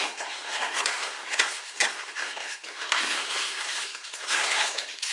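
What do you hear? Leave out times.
Cardboard packaging being handled: a small box's flaps opened and rustling and scraping, with many small irregular knocks and clicks as the plastic part inside is lifted out.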